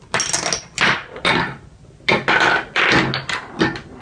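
A ball rolling and clattering along orange plastic toy track in a homemade chain-reaction machine, with a string of rattles and hard clacks as parts of the machine are struck. The sharpest knock comes about a second in, with a short lull before a second run of rattling.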